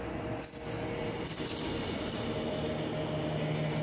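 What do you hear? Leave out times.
Metal clinks and clicks from a steel carabiner on the lifeline cable being handled and clipped to the anchor strap's steel ring.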